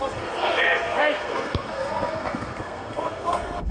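Pitch-side sound of a football match: players' raised voices and shouts, with a single sharp knock a little under two seconds in. The sound cuts off abruptly just before the end.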